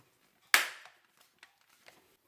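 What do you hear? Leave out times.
A GHD hair dryer's plastic housing being put back together by hand.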